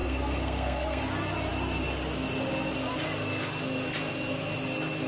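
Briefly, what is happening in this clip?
Indistinct background chatter of a group of people over steady sustained tones.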